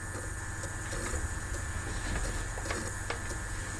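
Steady low hum and hiss of background noise, with a few faint clicks.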